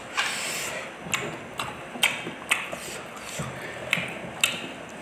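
Close-up eating sounds: chewing with sharp, irregular lip smacks and mouth clicks, and short crunchy smears of fried food being bitten.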